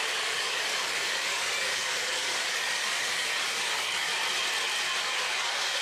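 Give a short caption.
O-gauge model trains running on three-rail track: a steady metallic clatter of wheels rolling over the rails as a long freight train passes close by.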